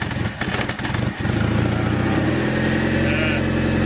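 Honda Civic's carburetted four-cylinder engine running roughly, then catching about one and a half seconds in and settling into a steady idle, fed by its mechanical fuel pump from a temporary fuel bottle.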